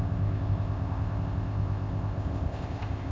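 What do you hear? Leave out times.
Steady low engine drone and road noise heard from inside a moving bus.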